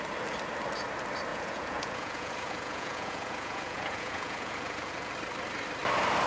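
Steady motor-vehicle and road-traffic noise, with a faint low engine hum, jumping suddenly louder about six seconds in.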